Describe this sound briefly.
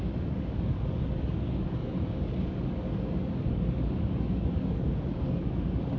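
Heard from inside a car's cabin in an automatic car wash: water spray hisses against the windshield.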